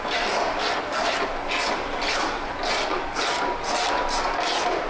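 Hand reamer scraping out a bolt hole in a painted 1956 Ford F100 fender, in a quick, uneven run of short rasping strokes.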